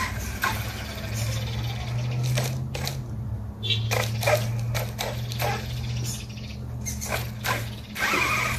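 Redcat Landslide XTE brushless RC monster truck driving: a steady low motor and drivetrain hum, with irregular knocks and clatters as the truck bounces over the ground. The hum stops shortly before the end.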